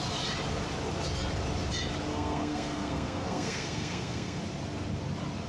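Lintec CSD 3000 asphalt mixing plant running in production: loud, continuous machinery noise with a steady hum from its electric motors and drives, and brief hissing surges now and then.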